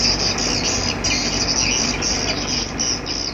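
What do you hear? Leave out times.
Edible-nest swiftlets twittering: rapid, high chirping trills.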